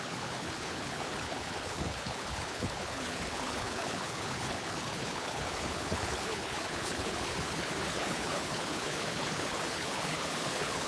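Flowing water from a mountain stream or waterfall, rushing steadily.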